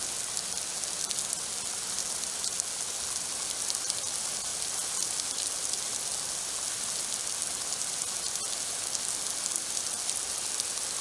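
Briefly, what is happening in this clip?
Steady rainfall hissing, with a few sharp drop ticks.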